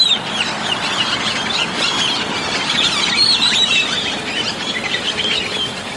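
Small birds chirping, many short calls overlapping into a dense chorus.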